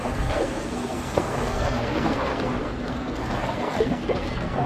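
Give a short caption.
Steady wash of seawater with a faint low drone that comes and goes and a few small ticks.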